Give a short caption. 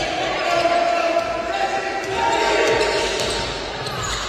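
Basketball dribbled and bouncing on a hardwood court, echoing in a gym hall, with players' voices calling out throughout.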